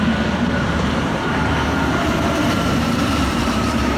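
Intercity coach driving past on the highway below, a steady rush of tyre and engine noise with a faint high whine that slowly drifts lower.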